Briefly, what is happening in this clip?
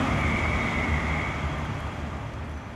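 A vehicle passing by.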